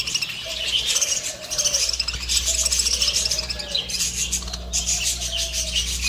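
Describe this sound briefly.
A flock of budgerigars chattering and chirping continuously, many birds calling over one another.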